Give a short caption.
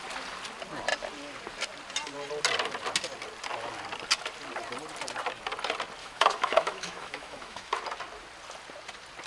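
Indistinct chatter of people near and far over a steady wash of sea against the rocks, with scattered sharp clicks and scuffs of footsteps on the rock.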